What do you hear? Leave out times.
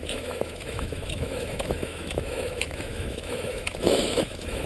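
Cross-country skis sliding over a thin, freshly broken snow track, with a steady run of short clicks and crunches from the pole plants and strides.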